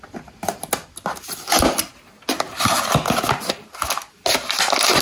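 Thin cardboard box being torn open by hand: scattered sharp paper clicks, then rustling and ripping that grows louder in the last second or so.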